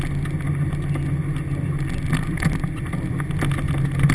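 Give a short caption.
Toyota Hilux 4WD engine running steadily at low speed, heard from inside the cabin, with frequent knocks and rattles as the vehicle crawls over a rough dirt track.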